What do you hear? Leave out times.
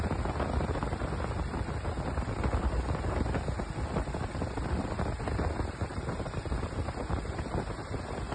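Helicopter rotor and engine noise with rotor wash buffeting the microphone: a steady, dense rushing with a chopping quality under it.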